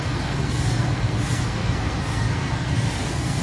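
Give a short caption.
Steady low mechanical hum with a hiss over it, and soft rustling that comes and goes.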